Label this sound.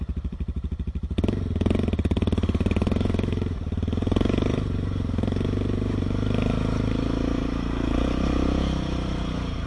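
ATV engine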